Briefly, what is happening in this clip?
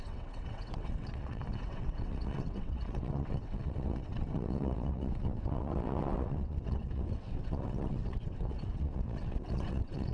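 Riding a bicycle along a road.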